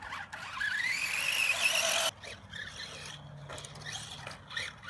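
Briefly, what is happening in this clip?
Electric motors and gearing of vintage 2WD RC buggies whining as they are driven around a dirt track. The whine rises in pitch again and again with each burst of throttle.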